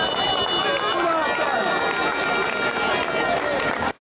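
Mixed voices of spectators and players calling out, with no clear words, over an open football pitch. Several steady high tones are held through the second half, and scattered sharp clicks run throughout.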